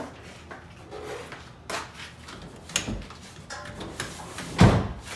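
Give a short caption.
Jeep Wrangler's tailgate latch clicking open.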